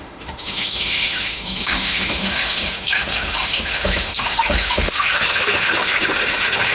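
Kitchen tap running into a stainless steel pot in the sink, starting about half a second in, the water splashing as a hand stirs it. A few sharp knocks come from the pot being handled in the sink.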